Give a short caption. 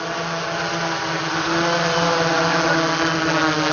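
Hexacopter drone with U7 motors and 18-inch propellers in flight.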